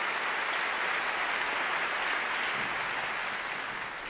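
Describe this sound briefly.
Concert audience applauding.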